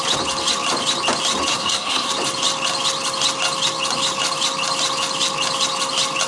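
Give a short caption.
Tormach PCNC1100 mill spindle and its belt drive running at the lowest manual speed, a steady whine with a rapid, even pulsing, on the old rust-marked spindle and bearings.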